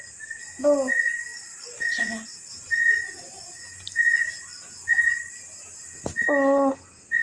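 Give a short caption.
Insects chirping: a steady high trill.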